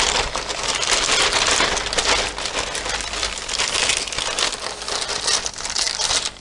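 Plastic packaging rustling and crinkling as it is handled, a continuous run of small crackles.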